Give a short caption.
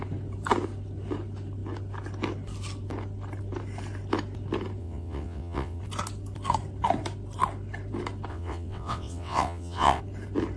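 Chalk mixed into wet clay paste being bitten and chewed close to the microphone: a dense, irregular run of wet crunches and chewing.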